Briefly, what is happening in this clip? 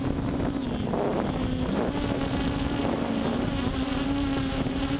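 Armattan Tilt FPV quadcopter's motors and propellers whining, heard from the craft's own camera. The pitch wavers, dips and rises again as the throttle changes.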